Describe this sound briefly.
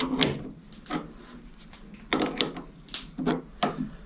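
Quick, irregular metallic clicks and knocks from hand work with a tailstock die holder and spanner on a metal lathe, sped up fourfold, over a low steady hum.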